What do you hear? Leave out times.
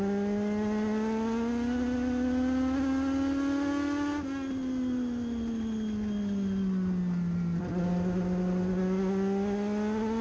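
A US Legend Car's four-cylinder motorcycle engine heard from inside the cockpit while lapping a short oval.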